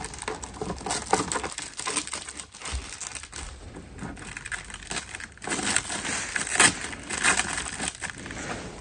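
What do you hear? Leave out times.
Plastic packaging being handled, rustling and tearing.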